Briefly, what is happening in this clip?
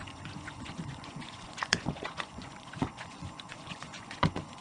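Wooden spatula stirring diced sausage, sauerkraut and tomato paste in a stainless steel pot: wet squelching and shifting of the food, with irregular light knocks of the spatula against the pot.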